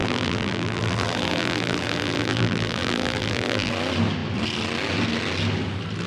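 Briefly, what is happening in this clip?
Monster truck engine revving hard over and over, its pitch climbing and falling as the throttle opens and lifts.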